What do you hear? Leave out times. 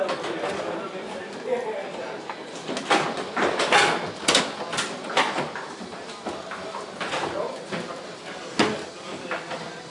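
Foosball play on a Rosengart table: repeated sharp clacks of the ball being struck by the plastic men and hitting the table walls, with the rods knocking as they are slammed and spun, over background voices.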